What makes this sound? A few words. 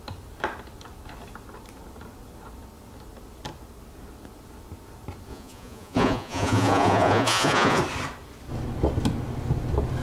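cordless drill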